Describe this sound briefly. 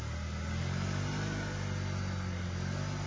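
Side-by-side buggy's engine running steadily while driving along a sand beach, heard from the open cab.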